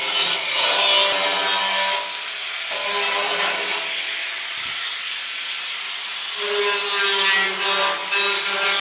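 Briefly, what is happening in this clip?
Electric angle grinder smoothing the cut edges of a steel drum barrel.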